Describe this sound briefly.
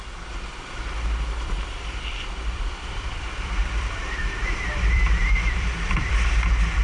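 Wind buffeting the microphone of a camera on a moving motorbike, a steady low rumble with the bike running underneath.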